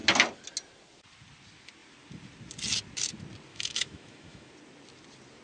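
Handling noise from a coiled plastic kill-cord lanyard and its clip being picked up and fastened, heard as short rubbing and scraping bursts. One comes just after the start and a cluster of three or four comes about three to four seconds in.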